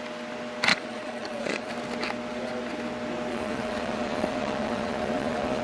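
Steady machine hum at two fixed pitches, with a few sharp clicks in the first couple of seconds and a hiss that slowly grows louder.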